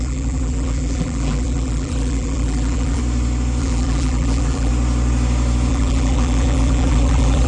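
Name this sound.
tractor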